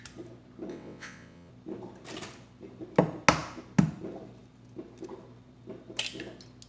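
Two eggs cracked into a small glass bowl: scattered sharp taps and clicks of eggshell on the glass and shells breaking apart, the loudest a little before halfway through.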